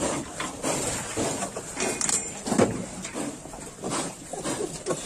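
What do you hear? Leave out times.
Yorkshire sow and piglets grunting irregularly with short snuffling sounds while the piglets nurse.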